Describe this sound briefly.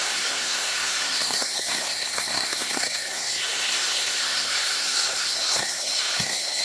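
Electric drill running with a 3/8-inch bit, grinding steadily as it widens the hole in a trimmer-rack lock bracket.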